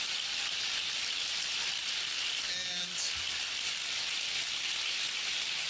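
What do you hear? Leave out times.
A large audience applauding: dense, steady clapping that holds at one level throughout.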